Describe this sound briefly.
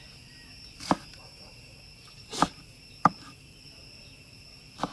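Cleaver chopping bell peppers on a wooden cutting board.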